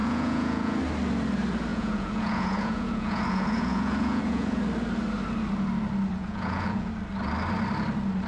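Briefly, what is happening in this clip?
Detroit Diesel 12V71TT V12 two-stroke diesel engine running steadily.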